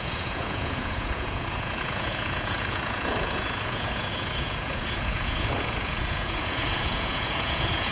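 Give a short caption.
Steady airport jet noise: aircraft engines running with a constant high whine over a hiss and low rumble.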